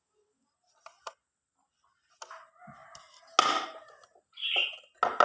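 Wooden bird trap cage being handled: a few light wooden clicks, then a sharp knock about three and a half seconds in. A chicken calls in the background.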